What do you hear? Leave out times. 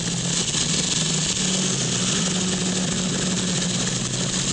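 Motorcycle engine running at speed, its pitch stepping up and down several times as the revs change through the bends, under a steady loud rush of wind on the microphone.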